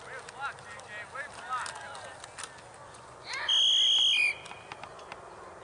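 Referee's whistle blown once, a loud shrill blast just under a second long about three and a half seconds in, stopping the play after the tackle. Scattered shouts and calls from the sideline run around it.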